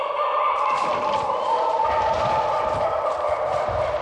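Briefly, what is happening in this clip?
A sustained chorus of many overlapping wailing cries holding steady pitches, with no break for the whole stretch.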